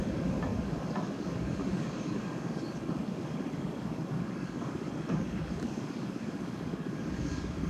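Diesel engines of heavy construction machinery (drilling rig, excavators and a concrete mixer truck) running steadily, a low engine drone with one light knock about five seconds in.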